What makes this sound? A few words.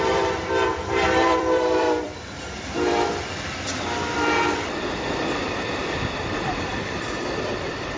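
train horn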